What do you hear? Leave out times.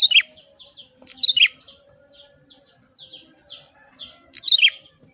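Prenjak singing in full voice ('gacor'): a fast, unbroken string of short, sharp chirps that drop in pitch.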